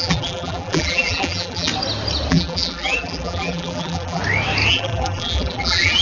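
Wet cow dung slapped and patted by hand on a concrete slab while being shaped into dung cakes: three sharp slaps about a second and a half apart. Birds chirp with short rising calls throughout, busiest near the end.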